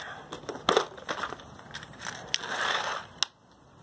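Clear plastic parts organizer box being handled and opened: a series of sharp plastic clicks and rattles, with a rustling scrape about three seconds in and a last click just after.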